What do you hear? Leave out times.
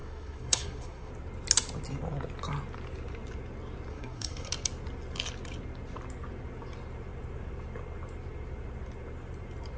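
An iced latte with whipped cream being stirred in a glass measuring cup.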